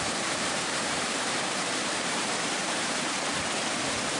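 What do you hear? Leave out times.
Steady rushing of a multi-tiered waterfall pouring over rock ledges into pools.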